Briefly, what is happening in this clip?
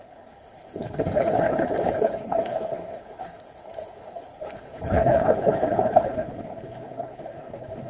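Diver breathing through a scuba regulator underwater.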